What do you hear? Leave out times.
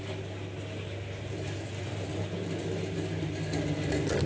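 Rubber band-powered three-wheeler with CD wheels rolling across a wood-effect floor, its rumble growing louder as it approaches.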